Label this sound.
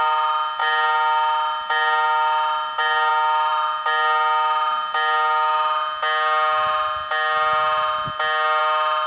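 crossing bell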